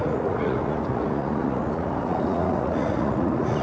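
Outdoor ambience at a pond: a steady low rumble, with faint, brief bird chirps above it a few times near the start and near the end.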